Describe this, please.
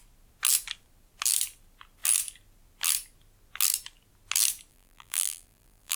Ratchet Wrench Avg Speed Multiple
A socket wrench ratcheted at an average speed. 2 more variations of this sound can be found in the same pack "Tools". Those are at a slower and faster speed.
changing, repair, wrenching, cranking, ratcheting, mechanic, tire, worker, mechanical, ratchet, tool, spanner, tools, wrench, socket, metal, working, crank